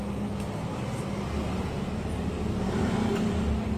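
Steady low rumbling background noise, with faint clicks of chewing.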